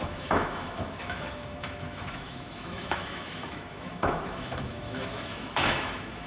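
Long-handled wooden oven peels knocking and clattering against a stone counter and oven mouth: about five sharp, irregular knocks, the loudest about five and a half seconds in.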